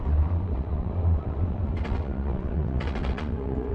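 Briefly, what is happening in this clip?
Nockebybanan light-rail tram running along the track, heard from on board.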